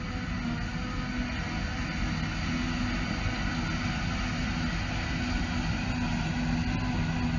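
Self-propelled forage harvester and tractor running steadily while the harvester chops grass and blows it into a trailer alongside: a constant heavy engine drone with a steady low hum.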